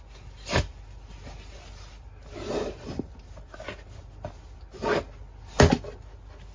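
Cotton shoe dust bags handled with gloved hands: short fabric rustles as the drawstrings are loosened and a sneaker is slid out, broken by a few sharp knocks, the loudest about five and a half seconds in.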